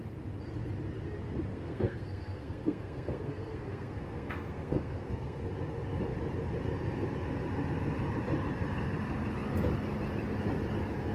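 Passenger train running on the rails: a steady rumble of wheels with scattered sharp clacks over the rail joints, growing louder toward the end.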